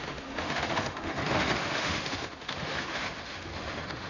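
Excavator bucket crushing a wooden house roof: boards and rafters cracking and splintering and shingled roofing breaking up as the roof caves in, loudest about one and a half seconds in.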